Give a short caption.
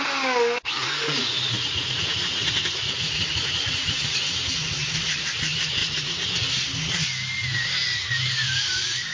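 Electric wood router running in a planing sled, its motor whine wavering in pitch as the bit takes load while it is pushed across the board.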